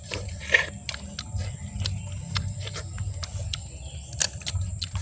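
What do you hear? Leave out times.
Cooked crab shells cracking and snapping as they are broken apart by hand, a scatter of small irregular clicks and cracks over a low steady rumble.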